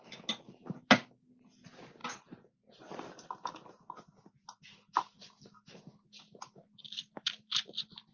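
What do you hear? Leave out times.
Food ingredients being spooned and dropped by hand into a blender jug: scattered clicks, knocks and spoon taps.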